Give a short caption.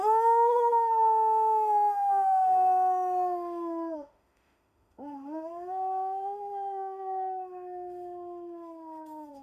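A dog howling.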